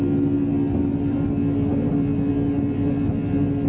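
Steady drone of an airliner's jet engines heard inside the cabin: an even rumble under a constant low hum, unchanging throughout.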